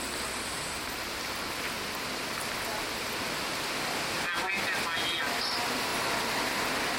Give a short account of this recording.
Weiss/Weisslisch 11e, performance Peter Ablinger